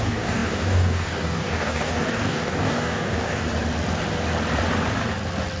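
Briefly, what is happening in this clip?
ASV RT-120 compact track loader running a Fecon Bullhog forestry mulcher: the diesel engine and spinning mulcher drum drone steadily. Several times the sound swells into a rougher grinding as the drum chews into brush and vines.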